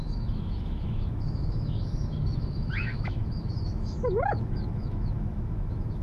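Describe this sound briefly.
California quail chicks peeping in short high calls, scattered throughout, with a few lower falling calls from the adult quail, over fast trills of very high chirps and a steady low rumble.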